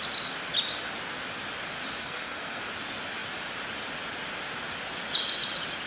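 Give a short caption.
Small birds chirping and calling in short high bursts, coming and going in clusters over a steady, quiet outdoor hiss.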